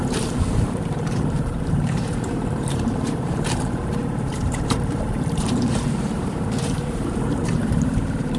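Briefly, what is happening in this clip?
Small boat's outboard motor running steadily under way, with wind buffeting the microphone and water splashing against the hull.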